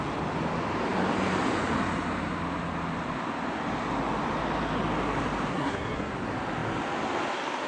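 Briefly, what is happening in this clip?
A single-deck bus's diesel engine running as the bus pulls past close by.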